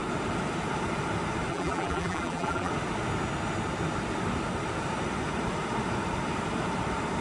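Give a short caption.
Honda Step WGN e:HEV hybrid powertrain (2.0-litre four-cylinder engine and electric drive motor) heard from inside the engine bay while cruising at about 60 km/h: a loud, steady drone with a thin high-pitched electric motor whine on top.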